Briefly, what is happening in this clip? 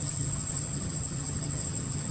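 A steady, high-pitched insect drone over a low rumble of outdoor background noise.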